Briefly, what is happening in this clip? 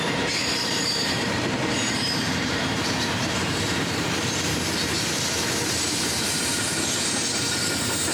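Double-stack container train's well cars rolling past: a steady rumble of steel wheels on rail, with a high-pitched wheel squeal that comes and goes.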